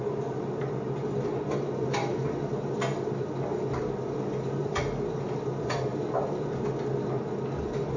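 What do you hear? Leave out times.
Beko WDC7523002W washer-dryer tumble-drying: a steady hum from the drum motor and drying fan as the drum turns, with scattered sharp clicks as the load tumbles.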